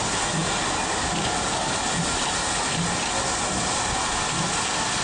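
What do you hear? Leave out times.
Steam locomotive running.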